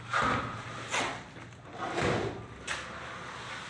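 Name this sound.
plastering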